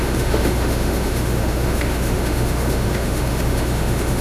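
A pipe cleaner being worked through the shank of a tobacco pipe: faint scratchy rubbing with scattered soft ticks, over a steady low hum.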